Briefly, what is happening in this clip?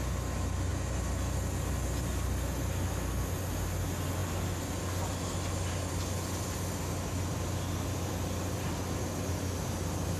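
Steady shipyard background noise at a ship repair drydock: a deep rumble under a constant hiss.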